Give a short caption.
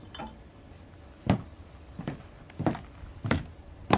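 Cowboy boots stepping on wooden boards: about a dozen sharp, uneven knocks.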